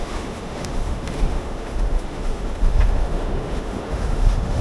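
Wind buffeting the microphone, with surf washing over the rocks beneath and a couple of faint clicks.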